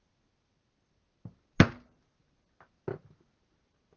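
Mallet striking a hand hole punch through leather on a wooden workbench: two main blows about 1.3 s apart, the first the loudest with a brief ring, with a few lighter taps around them.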